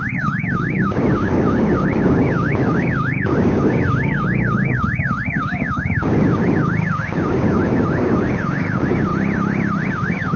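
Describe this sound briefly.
A car alarm warbles without pause.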